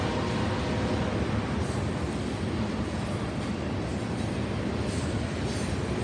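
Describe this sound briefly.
Manifest freight train rolling past with a steady rumble.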